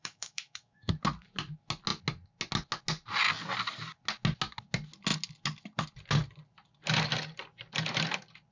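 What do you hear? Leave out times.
Plastic building bricks and plates clicking and snapping together by hand.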